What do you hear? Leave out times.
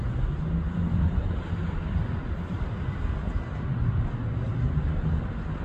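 Road traffic close by: car engines running and passing, a steady low rumble with engine hum that swells and fades several times.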